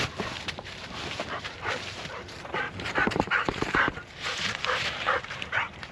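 Dogs playing together over a stick, barking and yipping in short, irregular sounds, with a few sharp clicks about three seconds in.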